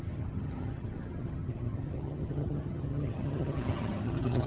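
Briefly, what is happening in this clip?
USAC Silver Crown race car engines running on a dirt mile track. The sound swells and fades several times as the cars pass and accelerate.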